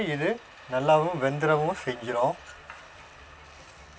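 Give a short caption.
A man talking in three short spells, with a faint sizzle in the pauses from halved garlic and green chilli frying in a pan.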